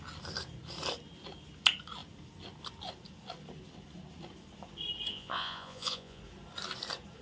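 A person biting and chewing fresh cucumber close to the microphone: wet crunching and mouth clicks, with one sharp click about one and a half seconds in.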